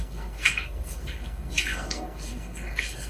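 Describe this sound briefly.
Soft, irregular scraping and squishing of a knife hollowing out small red vegetables by hand for stuffing, about nine short strokes.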